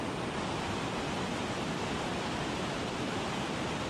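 Flood-swollen mountain trout creek rushing over rapids at high water: a steady, even rush.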